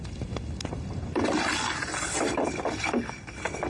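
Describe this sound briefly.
A burst of clattering and scraping as an artillery piece is worked.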